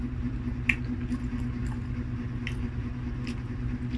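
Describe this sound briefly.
A person chewing pizza: scattered wet mouth clicks and smacks.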